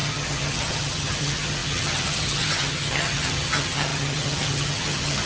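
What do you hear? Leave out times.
Loaded coal gondolas of a long freight train rolling past on a grade: a steady rumble of steel wheels on rail under a constant low drone, with faint irregular clicks from the wheels.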